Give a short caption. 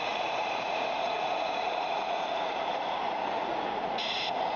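RC model construction machines running: a steady, engine-like machine sound.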